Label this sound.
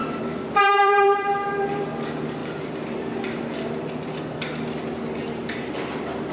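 train horn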